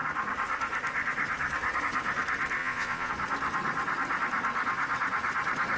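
Built-in steam sound of an HO-scale DC Thomas model locomotive: a quick, even chuffing rhythm, about five chuffs a second.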